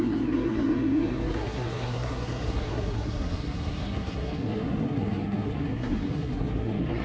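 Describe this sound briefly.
KTM 690 SMC's single-cylinder engine under hard riding, revving up and dropping in pitch again and again as the rider shifts and rolls on and off the throttle through the bends.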